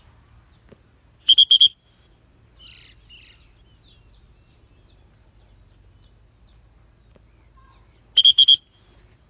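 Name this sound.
whistle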